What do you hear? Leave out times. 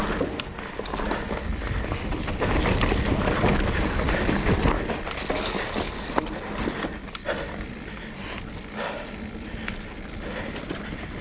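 Mountain bike riding fast down a dirt singletrack: wind buffeting the camera's microphone over tyre noise, with frequent knocks and rattles from the bike over bumps.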